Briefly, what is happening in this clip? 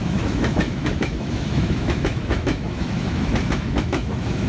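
Freight train led by a Korean-built diesel locomotive running past.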